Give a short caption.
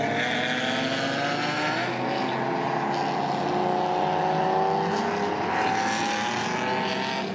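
Racing car engines running on a circuit, several engine notes rising and falling in pitch as the cars accelerate and lift off.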